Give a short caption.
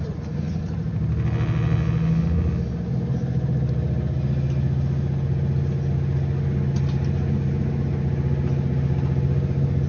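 A passenger train heard from inside the carriage as it pulls away: a steady low drone from its engine and running gear.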